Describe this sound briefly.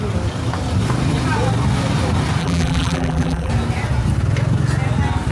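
Busy street traffic at night.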